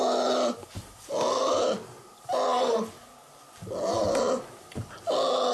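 Brown bear cub crying out: five short calls, each under a second, about one every second and a half.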